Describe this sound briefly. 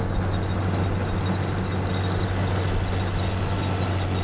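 Claas Crop Tiger 40 combine harvester running, a loud steady heavy engine drone with the dense rattle and whirr of its working machinery over it.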